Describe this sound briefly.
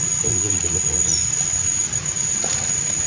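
An insect singing one continuous high-pitched note, with a low rumble underneath.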